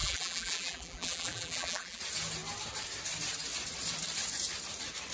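Steady rubbing and rustling of shredded squash being mixed with seasoning in a bowl.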